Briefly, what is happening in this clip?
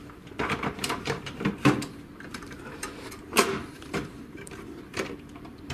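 Irregular clicks, knocks and light rattles of an HP LaserJet 6L laser printer's plastic housing being handled, as a cover is slid into place and latched and the printer is turned on its side.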